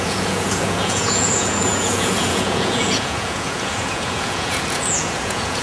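Steady hiss of outdoor background noise, with a brief high, thin bird call about a second in and another short chirp about four and a half seconds in.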